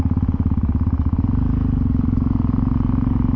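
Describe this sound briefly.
Motorcycle engine running under way with a fast, even firing pulse.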